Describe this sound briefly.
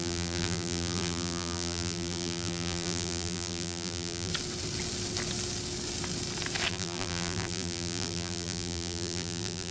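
Pork belly sizzling steadily in a frying pan, with a steady low hum underneath and a few light clicks.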